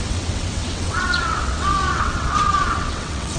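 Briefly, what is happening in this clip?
A crow cawing faintly in two runs of quick, repeated caws.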